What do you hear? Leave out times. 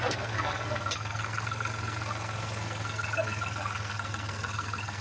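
New Holland tractor's diesel engine running steadily while the tractor is driven, a constant low hum.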